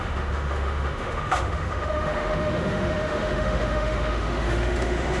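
Boat motor running steadily while the boat moves through the water, with a single short click about one and a half seconds in.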